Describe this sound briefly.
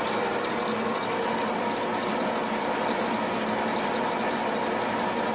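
Klaeger & Müller HBS 320 G metal-cutting band saw running free, not cutting. There is a steady, unchanging hum with several fixed tones and an even hiss over it.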